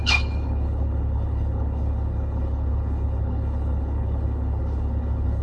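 Two sharp metallic clinks close together just after the start, with a brief ring, as a galvanised steel field gate's latch is worked open, over the steady low hum of the INEOS Grenadier's engine idling.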